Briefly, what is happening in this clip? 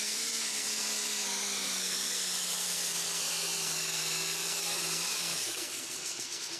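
Light super stock pulling tractor's engine running hard at high, steady revs with a loud hiss over it, getting a little louder.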